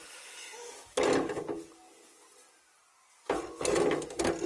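White PVC sink drain trap being handled by hand: plastic rubbing and knocking in two bursts, about a second in and again from about three and a half seconds in.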